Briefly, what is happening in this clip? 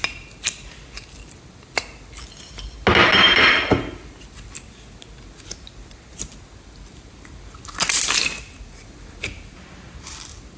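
Plastic slime containers being handled and opened by hand: scattered light clicks and several short bursts of peeling, crinkling plastic.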